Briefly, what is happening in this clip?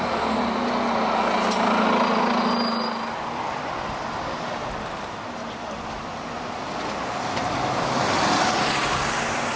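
Town-centre street traffic dominated by double-decker buses: bus engines running as buses pull in, wait and move off along the street. The sound swells several times as a bus passes close by.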